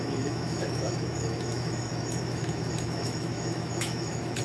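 Crickets chirping steadily in a continuous high trill, over a low steady hum. A couple of sharp clicks come near the end.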